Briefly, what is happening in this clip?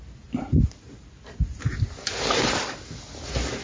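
Pliers working spring hose clamps onto the rubber gas hoses of an LPG filter: scattered faint clicks and knocks.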